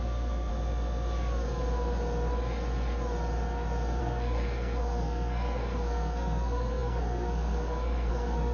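Electric leather edge-burnishing machine running with a steady hum and whine. About a second in, a waxed leather edge is pressed into the spinning grooved burnishing wheel, adding a rubbing hiss while the motor's whine drops and wavers under the load; near the end the leather comes away and the whine settles back to its steady pitch.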